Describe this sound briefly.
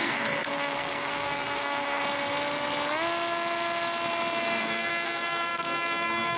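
PERMAX BL-O 2830-1100 brushless motor turning the 7x6 propeller of a Multiplex EasyStar II RC glider, a steady whine that fades as the plane climbs away.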